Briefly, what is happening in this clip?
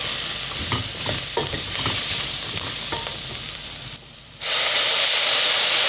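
Diced onion sizzling in olive oil in a stainless steel saucepan, stirred with sharp knocks and scrapes against the pot.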